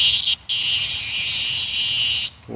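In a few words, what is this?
insects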